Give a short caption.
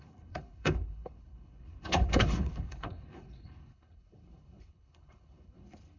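Metal parts knocking and scraping as a motorcycle fork tube is pushed up through the steering triple clamps.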